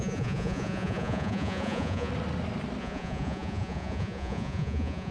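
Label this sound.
vehicle engine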